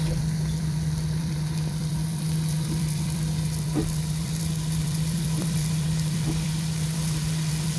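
Thin slices of beef brisket sizzling as they start to fry in a nonstick pan: a steady hiss. A steady low hum runs underneath.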